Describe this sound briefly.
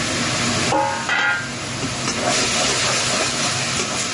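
Coconut and green chilli paste sizzling in hot oil in a steel kadai, a steady frying hiss.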